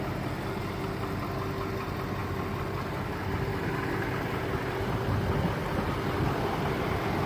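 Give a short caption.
An engine idling steadily, with a low hum and a faint held tone.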